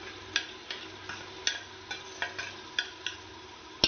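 Steel spoon scraping and knocking against a steel bowl as onion-tomato paste is tipped into hot oil, over a low steady sizzle; about nine sharp clinks, then a louder double clank near the end.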